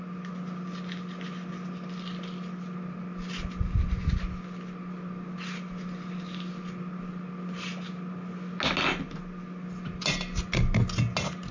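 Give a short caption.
Scattered knocks and clinks of a knife and spoon on a wooden cutting board, and cucumber halves dropped into a stainless steel bowl, as cucumbers are split and their seeds scraped out. A steady low hum runs underneath.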